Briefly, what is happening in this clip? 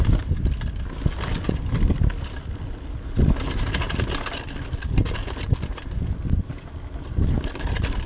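Giant Talon 3 29er hardtail mountain bike descending a dirt singletrack: a steady rumble of wind on the microphone and tyres over dirt and roots, with frequent rattles and clatters from the bike over the bumps.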